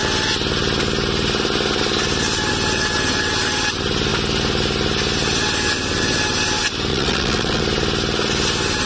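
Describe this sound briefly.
Homemade table circular saw, driven by a small stationary engine, running steadily while ripping waru wood slabs.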